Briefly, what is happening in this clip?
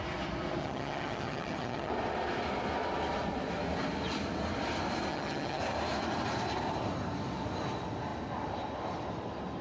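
Airliner jet engines on landing approach.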